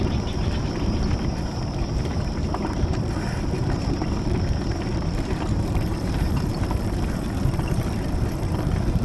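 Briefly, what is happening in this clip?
Steady low rumble of wind and movement noise on a moving camera's microphone.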